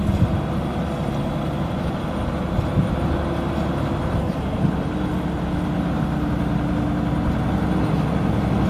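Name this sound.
combine harvester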